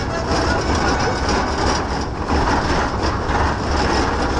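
Road and engine noise inside a moving car's cabin: a steady low rumble with hiss.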